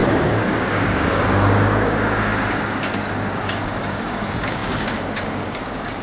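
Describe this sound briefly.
Street traffic.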